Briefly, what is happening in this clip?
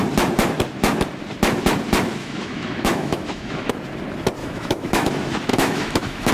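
A 100-shot Polish firework battery, the El Titanio, firing without a break.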